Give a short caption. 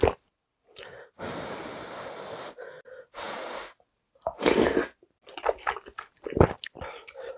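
Close-miked chewing and crunching of food, in dense runs of quick crunchy bites separated by short pauses.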